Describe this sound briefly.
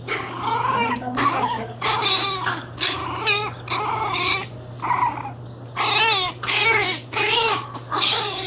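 Pinscher puppy crying out in a string of short, high, wavering yelps and whines, with some growling, while a cat wrestles it.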